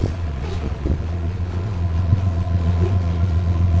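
A freight train's covered hopper cars rolling past with a few wheel clacks over the rail joints, then its rear pair of Union Pacific distributed-power diesel locomotives coming up, whose engines add a steady low drone that grows louder.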